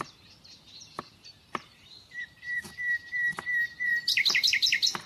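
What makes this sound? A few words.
songbird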